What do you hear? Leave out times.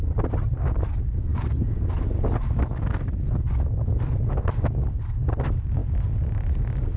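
A ridden horse's hoofbeats in a steady run on sand footing, with wind rumbling on a helmet-mounted microphone.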